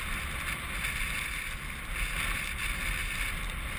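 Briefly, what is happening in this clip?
Wind buffeting the microphone over a steady hiss of sliding over snow.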